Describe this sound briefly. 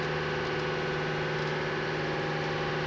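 Tour boat's engine running at a steady, even pitch for the whole stretch, over a steady rush of churning water.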